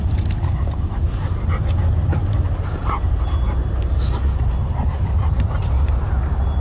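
A six-month-old Caucasian Shepherd puppy panting and sniffing close by, over a steady low rumble, with a few faint clicks.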